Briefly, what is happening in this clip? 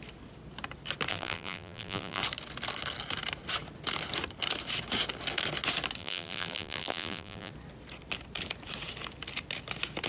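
Paper crinkling and rustling as pattern paper is handled and lifted, in irregular spells.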